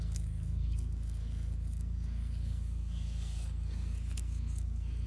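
A vinyl decal being peeled from its backing paper, with short ripping and crackling sounds, over a steady low hum like a car engine idling.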